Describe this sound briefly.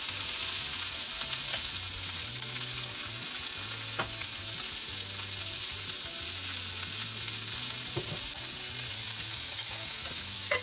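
Shredded cabbage, bean sprouts and pork sizzling in a hot frying pan as they are stir-fried.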